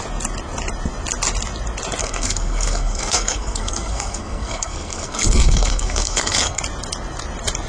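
Hockey trading cards being handled and flipped through: paper-card rustling with many small ticks, and a louder rustle with a low bump about five seconds in.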